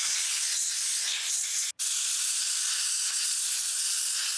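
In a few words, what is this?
air blow gun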